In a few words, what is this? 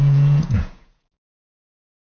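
human voice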